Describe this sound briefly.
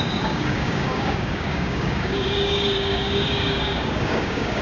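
Steady road traffic noise with running vehicle engines.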